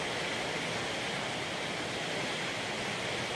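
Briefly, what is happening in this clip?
Heavy rain pouring down in a torrential downpour, a dense, steady rush.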